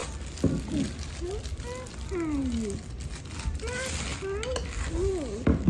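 Thin plastic wrapping crinkling as it is pulled off a boxed soap dispenser, with a voice making short sounds that slide up and down in pitch through the second half.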